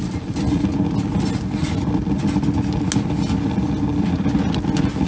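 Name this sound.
wood stove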